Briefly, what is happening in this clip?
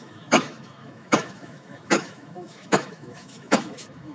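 Ceremonial guard soldiers marching in step, their boots striking the paving in unison.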